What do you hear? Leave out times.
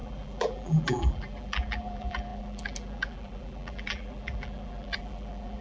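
Computer keyboard keys and mouse buttons clicking in scattered, irregular presses, as shortcut keys are tapped to extrude and scale a mesh in Blender, over a low steady hum.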